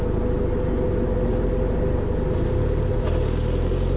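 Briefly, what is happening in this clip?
Gen 4 Toyota 3S-GTE turbocharged four-cylinder engine revving.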